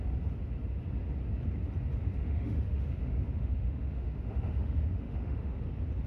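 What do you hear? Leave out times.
Seibu 30000 series electric train running, heard from the driver's cab as it pulls away from a station.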